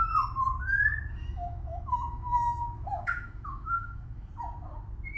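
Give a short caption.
Juvenile pied butcherbird singing.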